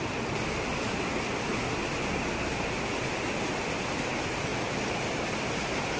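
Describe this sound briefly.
Steady rush of a rocky mountain river, water running over stones and a small cascade.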